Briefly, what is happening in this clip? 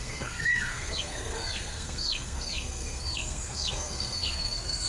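Birds calling over a steady high-pitched insect drone.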